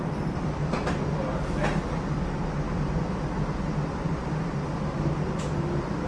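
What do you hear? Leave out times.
New Orleans streetcar running along its rails, heard from aboard: a steady low hum of the motors under the rumble of wheels on track, with a few light clicks and rattles.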